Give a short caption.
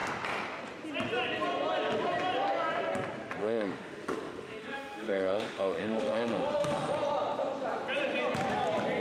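A basketball being dribbled on a hardwood gym floor, with sharp bounces throughout, sneakers squeaking and spectators' voices echoing in the hall.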